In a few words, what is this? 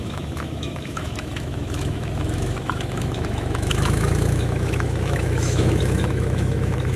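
hum and splashing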